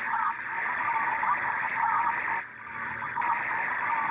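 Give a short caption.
Loud, heavily distorted mashup audio of a YouTube Poop, re-recorded through several screen recorders.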